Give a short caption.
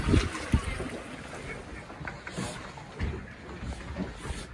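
Wind buffeting the microphone over water rushing past a sailboat's hull, in strong low gusts.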